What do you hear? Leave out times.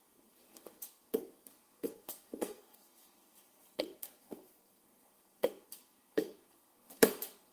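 Flat plastic soccer ball being kicked with bare feet and dropping onto a tiled floor: irregular dull slaps and bounces in short clusters of one to three touches, with pauses between attempts. A faint steady tone runs underneath.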